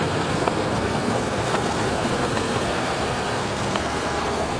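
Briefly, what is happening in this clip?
Steady rushing noise of wind on the microphone mixed with the road noise of a vehicle driving along a dirt track.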